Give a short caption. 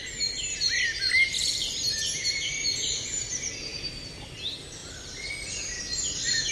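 A chorus of many small birds chirping and singing over a faint low background noise, fading in from silence and growing louder.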